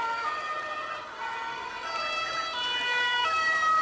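Two-tone sirens of the police escort, more than one sounding at once, each stepping between a high and a low note every second or so.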